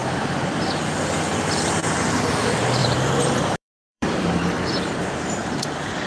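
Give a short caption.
Road traffic: cars passing through a junction, their engines humming over a steady wash of road noise.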